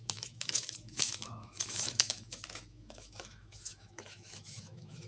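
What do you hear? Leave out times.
Magic: The Gathering trading cards being flipped through and slid against one another by hand.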